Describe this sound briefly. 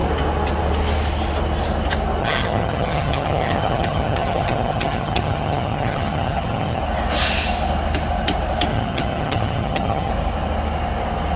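Class 153 Sprinter diesel multiple unit standing with its underfloor diesel engine idling, a steady low drone. A few short hisses break in.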